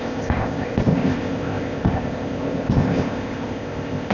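Aerial fireworks shells bursting: about five sharp bangs, the loudest about one second and three seconds in, over a steady background din.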